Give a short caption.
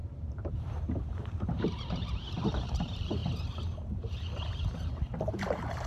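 Small fishing boat on a lake.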